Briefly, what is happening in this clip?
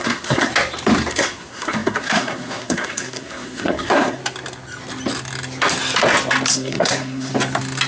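Irregular metallic clanks, clicks and knocks of a radiator being worked loose and lifted out of an engine bay, with a low hum coming and going underneath.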